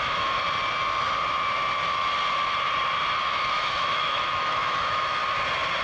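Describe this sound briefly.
B-52H Stratofortress taxiing, its eight Pratt & Whitney TF33 turbofan engines running at low power: a loud, steady jet whine with one strong high tone over a broad rush.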